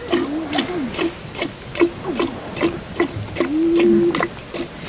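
Sheep bleating in short, wavering calls, with one longer steady bleat about three and a half seconds in. Over the bleats runs a regular series of short sharp clicks or squirts, about two to three a second.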